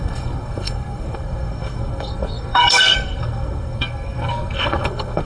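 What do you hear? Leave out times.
Battery-powered impact wrench hammering on a mower blade bolt under the deck.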